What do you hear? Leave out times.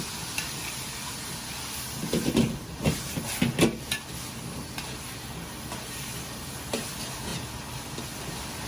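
Noodles and vegetables stir-frying in a large wok over a gas burner: steady sizzling while a metal ladle scrapes and clanks against the wok again and again.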